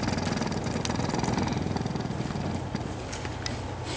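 Low steady hum with a fast flutter, and a few faint clicks.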